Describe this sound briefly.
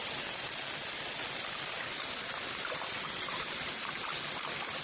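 Steady hiss of rain and floodwater running over a street.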